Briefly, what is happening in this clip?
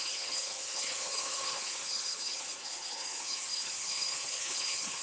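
Motorized fogging sprayer running steadily, its high hiss of disinfectant mist carrying a motor whine that comes and goes, a little louder in stretches.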